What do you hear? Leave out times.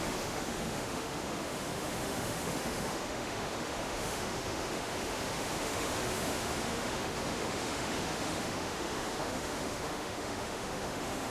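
Stormy sea ambience: a steady rush of wind, rain and waves, swelling slightly now and then.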